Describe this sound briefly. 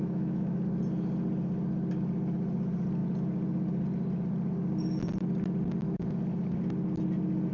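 A fishing boat's engine running steadily, a low even drone, with a few faint clicks over it.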